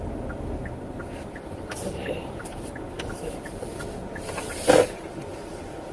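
Inside a car cabin, a low engine and road rumble fades as the car slows. Faint regular ticking runs under it, and there is a brief thump about five seconds in.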